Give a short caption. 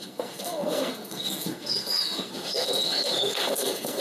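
Two puppies playing rough: short high whines and yelps mixed with scuffling knocks.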